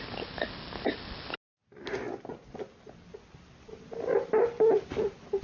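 A ring-tailed lemur's quick run of short clicking calls, cut off about one and a half seconds in. After a brief silence comes a string of soft, short, low sounds and clicks from a white lop-eared rabbit grooming its face, busiest just past the middle.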